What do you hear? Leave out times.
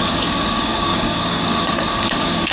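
Steady background hum from the workbench.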